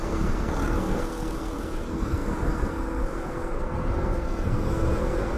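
Motorcycle riding at a steady cruise: its engine hums evenly under a strong, fluttering rush of wind on the microphone.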